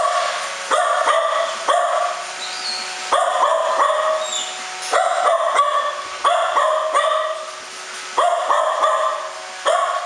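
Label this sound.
dog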